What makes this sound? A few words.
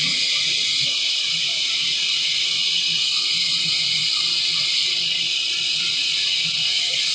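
food chopper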